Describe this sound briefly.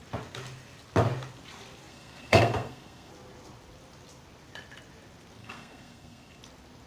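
Serving spoon knocking and scraping against a frying pan and a glass bowl as casserole is dished out.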